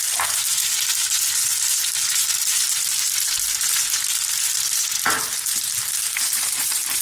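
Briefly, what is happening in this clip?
Spaghetti sizzling in melted butter and sauce in a stainless steel pot: a steady frying hiss, broken by occasional sharp clicks and knocks.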